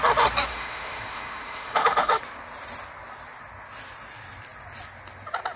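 Domestic geese giving three short bursts of rapid, stuttering calls: one at the start, one about two seconds in, and a shorter one near the end.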